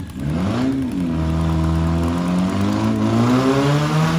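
Four-cylinder demolition derby car engine revving hard: the pitch swoops up and back down about half a second in, then holds a steady high rev that climbs slightly near the end.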